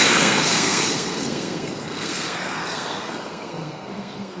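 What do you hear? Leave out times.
Elite Aerosports Havoc RC turbine jet making a fly-by: a rushing roar with a high-pitched turbine whine.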